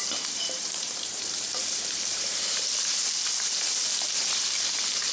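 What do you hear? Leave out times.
Chickpeas deep-frying in very hot oil in a pan, stirred with a wire skimmer.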